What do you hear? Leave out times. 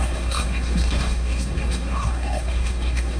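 Cat eating raw green tripe from a bowl: faint wet chewing and licking.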